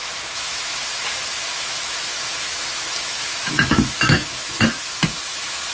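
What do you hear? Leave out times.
Diced peppers, onion and squid rings sizzling in a frying pan, a steady hiss.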